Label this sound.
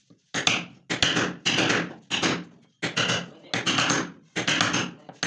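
hammer and chisel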